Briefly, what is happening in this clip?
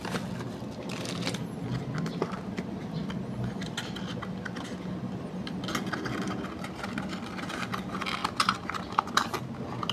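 Clear plastic zip-lock bag crinkling and rustling as it is handled and opened, with scattered light clicks of small hard parts being handled.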